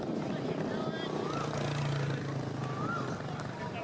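Outdoor field hockey pitch ambience: short distant calls over a steady background, a single sharp hockey stick striking the ball partway through, and a low steady hum from about one and a half to three and a half seconds in.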